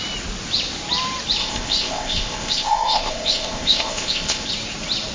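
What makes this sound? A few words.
bird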